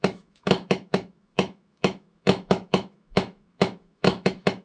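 Wooden drumsticks tapping on a drum practice pad, playing a flam-tap-diddle (a doubled flam followed by the rest of a paradiddle). The strokes come in quick clusters of sharp taps at a steady tempo.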